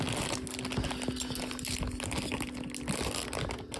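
Thin clear plastic bag crinkling and rustling as it is handled, with a louder crackle near the end as a box cutter slits the top of the bag.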